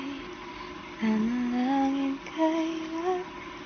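A voice humming a slow tune in a few held notes that rise gently in pitch, in three short phrases with brief pauses between them.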